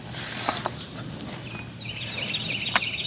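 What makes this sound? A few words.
songbird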